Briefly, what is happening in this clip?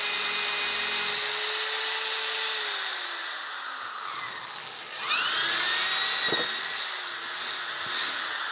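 Hyundai D-850 Expert corded hammer drill running at medium speed, boring holes into a wooden board.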